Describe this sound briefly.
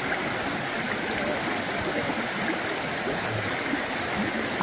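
Steady rushing noise of flowing water, with no distinct events.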